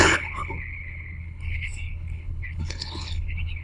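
A man's short breathy laugh right at the start, then near-quiet room tone with a faint steady hiss and a couple of tiny ticks.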